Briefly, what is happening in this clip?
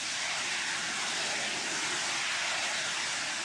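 Masten Xombie VTVL rocket's liquid-fuel engine firing as the vehicle lifts off and hovers.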